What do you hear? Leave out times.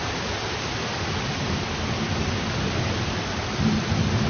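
Steady hiss of rain with distant thunder rumbling low underneath.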